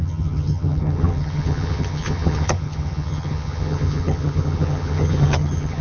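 Boat engine running in a steady low drone, with a few sharp clicks and knocks of handling on deck.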